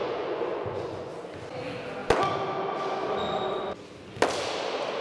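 Longsword blows striking a fencer's padded leather fencing mask: three sharp hits, one at the start, one near the middle and one near the end, each followed by a brief metallic ringing.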